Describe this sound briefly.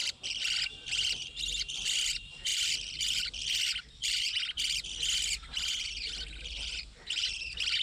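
A colony of budgerigars chattering, with many short calls overlapping without a break.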